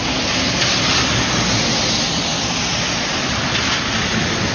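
Steady rushing of rain and wind in a thunderstorm, swelling slightly about a second in.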